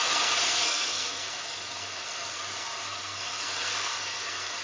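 Hot water poured onto hot caramelized sugar in an uruli, hissing and sizzling hard as it turns to steam. It is loudest in about the first second, then settles into a steady hiss.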